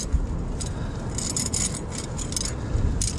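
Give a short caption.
Metal wire hoops of a stainless-steel cliff gaff clinking and rattling against each other as it swings on its rope, in irregular light clicks, over a steady low rumble.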